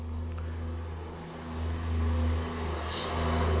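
Trucks passing by, a low, steady engine rumble that swells about two seconds in and builds again toward the end.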